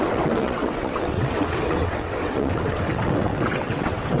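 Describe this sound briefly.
Water splashing and lapping around a small rowboat as its oars dip and pull. The sound is a steady watery wash with stronger splashes at irregular moments.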